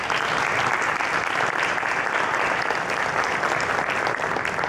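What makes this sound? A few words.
applause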